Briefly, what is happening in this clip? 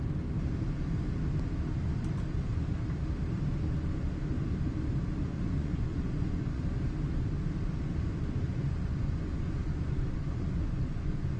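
Steady cabin rumble of a Boeing 777-300ER taxiing: its GE90 engines at taxi power and its wheels rolling on the taxiway, heard from inside the cabin.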